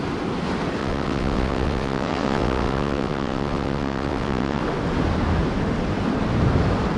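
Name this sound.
ocean waves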